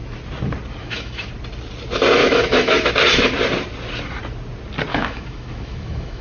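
Rustling and scraping as an artificial hydrangea stem with fabric leaves is handled and pushed into floral foam, loudest for about a second and a half in the middle, with a few light taps and clicks before and after.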